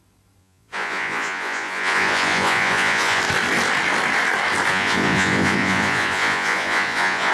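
Audience applauding, starting suddenly about half a second in and filling out into full, steady clapping a second later.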